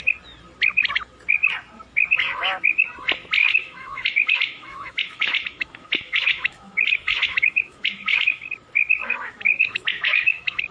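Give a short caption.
Common quail calling: a continuous run of short, high, clipped notes in quick groups of two or three, repeated over and over with hardly a pause.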